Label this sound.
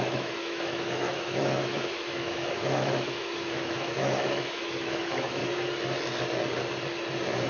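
hand mixer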